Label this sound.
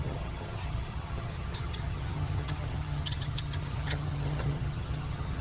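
brake caliper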